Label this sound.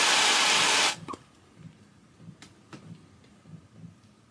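gas torch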